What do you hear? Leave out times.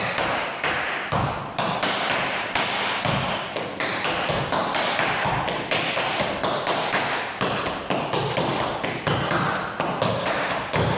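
Tap shoes striking a hardwood floor: a continuous run of quick, sharp taps in repeating rhythmic phrases.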